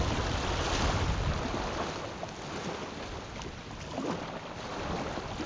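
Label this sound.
waves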